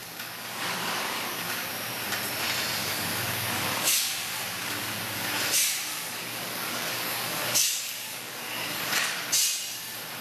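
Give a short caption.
Wheeled steel-rod dog kennel units rolling on casters over a concrete floor, with a steady rumble and rattle, broken by several sharp metal clanks as the units are pushed together.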